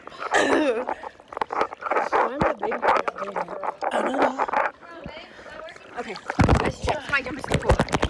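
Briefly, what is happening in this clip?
Swimming-pool water splashing and gurgling over the microphone of a camera dipped in and out of the water.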